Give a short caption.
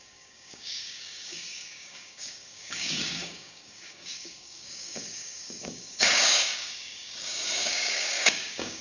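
Compressed air hissing from an air-hose chuck as it fills the inner tube of a small nylon wheel's tyre. The air comes in several bursts of varying length.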